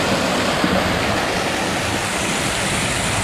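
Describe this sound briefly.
Small waterfall pouring steadily and splashing into a shallow pool.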